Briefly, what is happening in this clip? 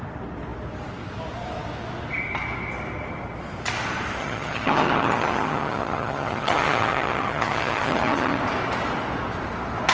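Ice hockey play in an arena: irregular sharp knocks and thuds of sticks, puck and boards, each with a ringing echo, over a steady background noise.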